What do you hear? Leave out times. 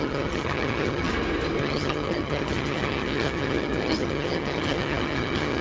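Stainless-steel passenger cars of VIA Rail's The Canadian rolling past close by.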